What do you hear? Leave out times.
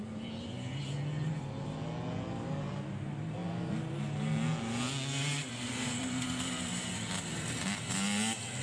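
Off-road motorcycle engines revving up and down as riders work along a dirt course.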